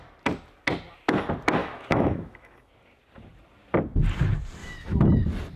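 Hammer driving nails into OSB subfloor sheathing on wooden floor joists: about seven sharp strikes, a little over two a second. A little past three and a half seconds in come heavier, deeper wooden thuds as another OSB sheet is set down on the frame.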